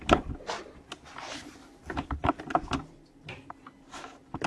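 A scattered series of light clicks and knocks, with a quick run of them about two to three seconds in: handling noise from the aquarium stand's cabinet and the camera as the view moves to the tank.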